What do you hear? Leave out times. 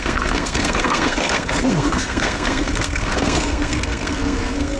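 Electric mountain bike riding down a rocky dirt trail: tyres crunching over dirt and stones, the bike rattling, and wind on the camera.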